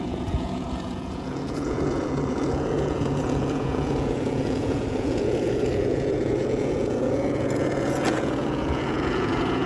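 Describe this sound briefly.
Traxxas TRX-6 6x6 RC crawler's onboard sound system playing a simulated engine, its pitch rising and falling with the throttle as the truck crawls over rocks.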